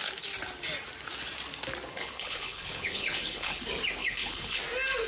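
A knife knocking irregularly on a small cutting board as raw meat is cut, with birds chirping in the background.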